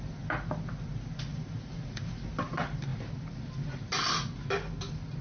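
Ceramic plates and metal cutlery being set down on a granite countertop: a handful of sharp clinks and knocks, with the loudest, a longer clatter, about four seconds in as a fork and knife are laid on a plate.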